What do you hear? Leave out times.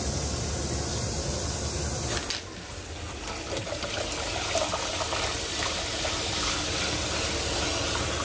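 Water running and splashing into a kitchen sink as boiled macaroni is drained through a metal colander.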